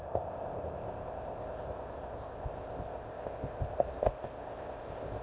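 Insects trilling steadily in a high, continuous buzz over a faint low rumble. A few sharp knocks of handling noise, the loudest about four seconds in.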